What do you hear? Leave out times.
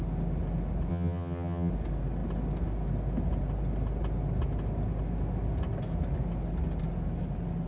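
Truck engine running with road noise, heard from inside the cab while driving.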